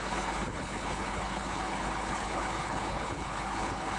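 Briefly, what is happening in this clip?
Cummins diesel in a roll-off truck running steadily while its hydraulics lower the roll-off hoist.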